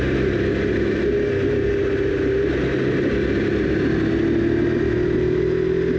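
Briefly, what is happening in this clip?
Triumph Daytona 955i's inline three-cylinder engine running at road speed, its pitch slowly rising and falling with the throttle, under steady wind rush on a camera mounted behind the windscreen.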